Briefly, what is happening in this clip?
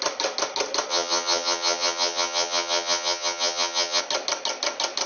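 Homemade pulse motor built from microwave oven parts, its glass turntable rotor spinning on 12 volts.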